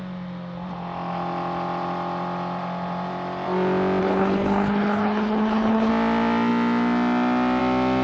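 Suzuki Hayabusa inline-four motorcycle engine in a Raptor R kit car, heard onboard at speed. Its note falls slowly and runs quieter while the car slows off the throttle. About three and a half seconds in it comes back on full throttle, suddenly louder, and the pitch rises steadily as the car accelerates.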